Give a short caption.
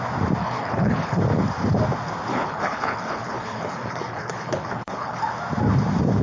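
Footsteps of a person walking, picked up on a body camera's microphone along with rustle of clothing and gear.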